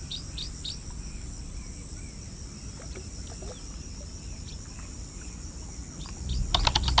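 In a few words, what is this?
insects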